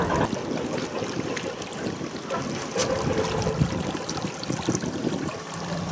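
Water splashing and trickling at the bow of a model steam tug as it moves through calm water, with small irregular ticks over it.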